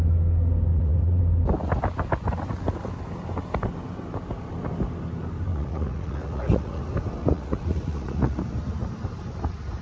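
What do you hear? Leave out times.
Cabin noise of a 2020 Hyundai Veloster Turbo on the move: a steady low rumble of tyres and engine, with small knocks and rattles.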